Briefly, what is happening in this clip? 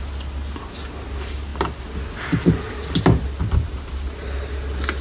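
Small knocks and clicks of knife parts, the handle slabs and metal bolsters, being handled and set down on a workbench, over a faint low hum.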